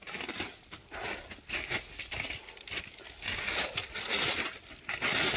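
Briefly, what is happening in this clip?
Hiking boots crunching over loose scree, small stones clinking and shifting underfoot.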